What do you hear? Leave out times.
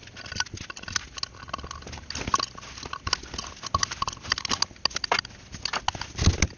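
Light metallic clicks and taps as exhaust valves are handled and slid into the valve guides of a Honda B18C5 Type R aluminium cylinder head.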